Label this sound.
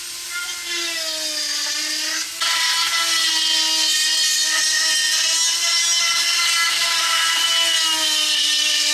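rotary tool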